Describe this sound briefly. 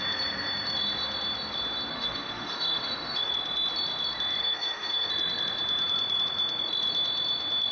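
A small hand bell rung continuously, its high ringing kept up with only brief dips, over the steady noise of city street traffic.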